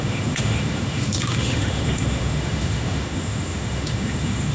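Pond water trickling and lapping around a person wading chest-deep, with one sharp click about half a second in.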